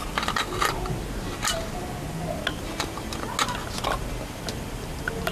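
LED bulb's metal bayonet cap being pushed and twisted into a plastic lamp-holder adapter by hand: a run of small, irregular clicks and scrapes, two sharper clicks about one and a half and three and a half seconds in.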